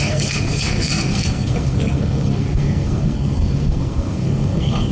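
Water splashing and trickling as a cast net is drawn in through shallow water, with several small splashes in the first second and a half, then only faint water sounds.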